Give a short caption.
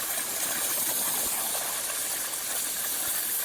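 Oxy-propylene cutting torch on a CNC table hissing steadily as its oxygen jet cuts through steel plate.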